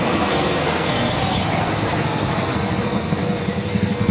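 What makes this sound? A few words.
motorcycle engine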